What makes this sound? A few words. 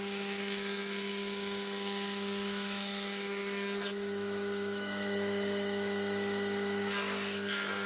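wood planer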